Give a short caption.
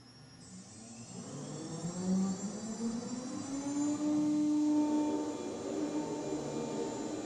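A 5-axis CNC router starting up and running.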